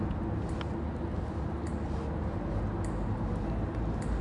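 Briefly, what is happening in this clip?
Steady road and engine noise heard inside a moving car's cabin: a constant low rumble with a faint hum.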